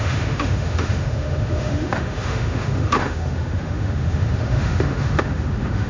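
Sizzling of yellow pancake batter frying in a pan, with a few sharp clinks spread through, over a steady low rumble of background noise.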